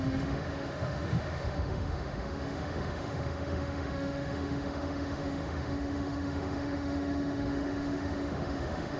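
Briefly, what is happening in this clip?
Liebherr PR 746 crawler dozer working.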